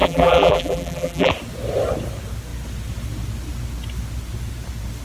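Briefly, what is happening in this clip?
Handling noise from the recording device being moved.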